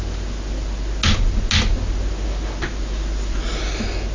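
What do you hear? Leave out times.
A handful of separate computer keyboard key presses.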